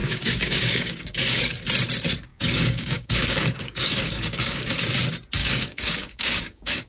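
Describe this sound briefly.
LEGO boxes, bags and plastic pieces being handled: irregular clattering clicks, rattles and scrapes.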